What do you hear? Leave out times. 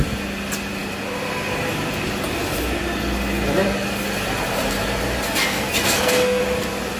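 Electric pani puri making machine running, its motor and rollers giving a steady hum.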